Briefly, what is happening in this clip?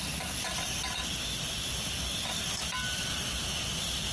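Insects chirring steadily at a high pitch.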